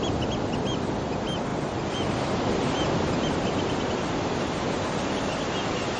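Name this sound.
waterfall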